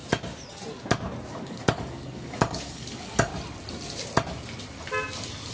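A heavy butcher's knife chopping goat meat on a wooden log block: sharp chops about one every three-quarters of a second, six or seven in all, stopping about four seconds in.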